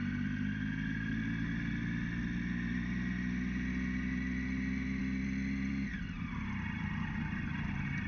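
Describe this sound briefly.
Triumph Daytona 675's three-cylinder engine pulling at low revs.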